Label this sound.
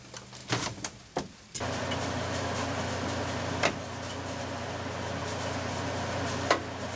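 motor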